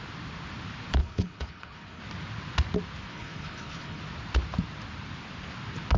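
Stones clacking together as they are dropped onto a pile beside a log: sharp knocks, three quick pairs and then a single one, over a steady background hiss.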